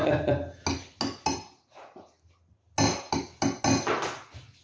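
A metal spoon clinking and scraping against a dinner plate while eating, in a run of sharp strikes, a pause of about a second, then another run of strikes.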